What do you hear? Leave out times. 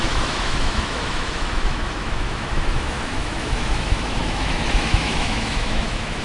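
Street traffic on wet roads.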